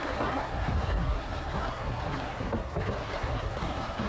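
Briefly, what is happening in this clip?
Rushing river water from a rapid close around a canoe, with wind buffeting the microphone.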